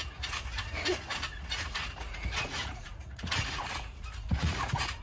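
People bouncing on a backyard spring trampoline: low thuds as feet land on the mat, with scattered clicks and creaks from the springs and frame. The two heaviest thuds come near the end, about a second apart.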